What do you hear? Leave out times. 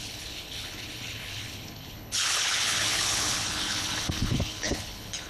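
Hot oil tempering of mustard seeds, dried red chillies and turmeric sizzling in three loud spells, as the sizzling tempering is poured into the pot of rasam.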